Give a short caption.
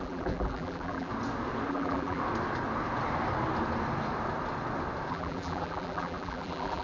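Steady rain falling outside a window, with a few sharp taps of drops.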